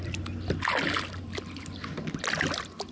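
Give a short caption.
Kayak paddle strokes in calm lake water.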